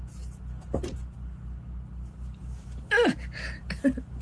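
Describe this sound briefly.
A woman's small non-speech vocal sounds over a low electrical room hum.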